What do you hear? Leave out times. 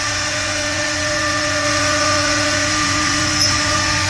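Three-spindle wood CNC router with air-cylinder spindles, a spindle running with a steady high whine as it cuts a wooden board, over a hiss of cutting noise.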